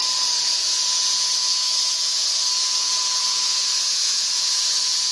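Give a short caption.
Electric HVLP paint sprayer's turbine switching on and running, its whine climbing quickly to a steady high pitch under a loud rushing hiss of air.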